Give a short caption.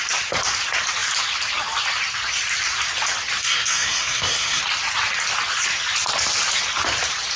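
Outdoor ambience in wet undergrowth: a steady hiss with scattered light crackles and ticks, like drops and leaf litter, and a few sharper clicks.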